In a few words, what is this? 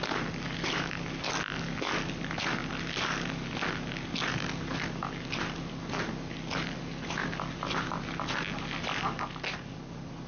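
footsteps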